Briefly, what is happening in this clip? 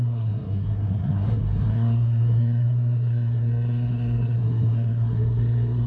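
Kenworth semi tractor's straight-piped diesel engine pulling a loaded lowboy trailer at low speed, a steady deep drone.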